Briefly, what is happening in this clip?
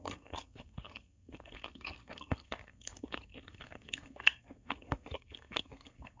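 Close-miked eating of a chocolate choux pastry (cream puff).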